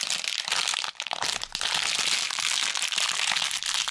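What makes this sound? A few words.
plastic bag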